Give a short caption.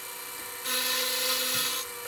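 Metal being cut.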